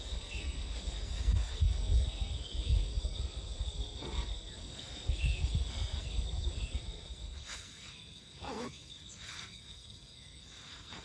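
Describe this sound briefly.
Forest insects keeping up a steady high-pitched chorus.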